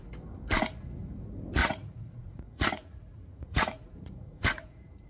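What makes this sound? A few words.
airsoft rifle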